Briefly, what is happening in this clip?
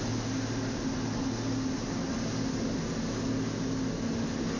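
Outboard motor running steadily at speed, a constant low hum with no change in pitch, under the rush of water along the hull and through the wake.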